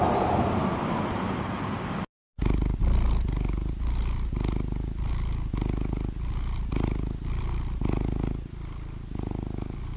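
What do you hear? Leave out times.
Domestic cat purring loudly and close up.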